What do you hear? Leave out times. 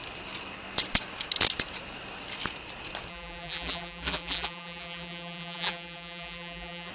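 Crickets chirping steadily.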